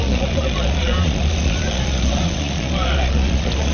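Distant voices of players and coaches on a practice field over a steady low rumble.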